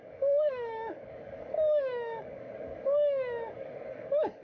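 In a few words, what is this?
human voice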